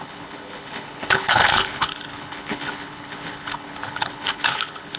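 Tabletop handling noises: a sharp click about a second in, then a brief loud rustling clatter, followed by a few light taps and rustles as a paper receipt is handled and pressed down on the table.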